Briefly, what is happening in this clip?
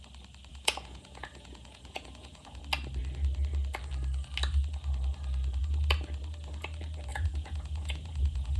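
Close-up mouth sounds of a Warheads Extreme Sour hard candy being sucked.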